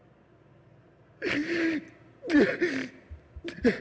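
A young man's voice imitating crying: after a short quiet, three loud, breathy sobs, each falling in pitch.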